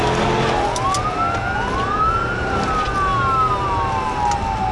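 Police car siren wailing, its pitch rising and falling slowly and repeatedly, over the patrol car's engine and road noise as it speeds up.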